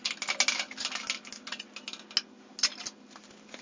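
Metal paint can lid being pried off with a wooden stir stick: a run of small metallic clicks and scrapes, loudest about half a second in and again near three seconds in.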